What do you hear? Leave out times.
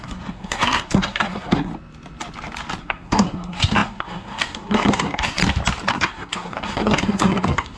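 Plastic trim and molding tools from a pry-tool set clicking and clattering as they are handled and sorted, in an irregular run of small knocks and clicks.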